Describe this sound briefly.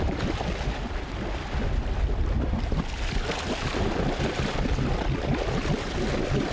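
Sea water splashing and rushing at the surface beside a hooked blue marlin, with wind buffeting the microphone.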